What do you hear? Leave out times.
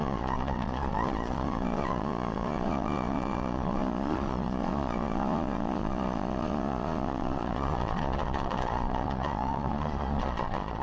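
Off-road rally car's engine running hard at speed, heard from inside the cabin, its pitch rising and falling a little with the throttle. Frequent short knocks and rattles come from the car jolting over the rough dirt track.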